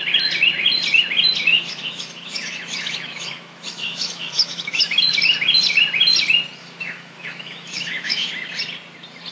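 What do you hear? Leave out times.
Songbirds singing outdoors.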